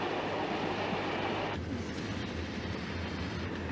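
Passenger train running along the line, a steady rush of wheel and track noise. About two seconds in the sound changes abruptly to a duller rumble with a steady low hum.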